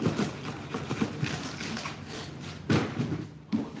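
Packaging being handled: plastic bag and cardboard rustling and scraping in irregular bursts, with a loud thud about three seconds in.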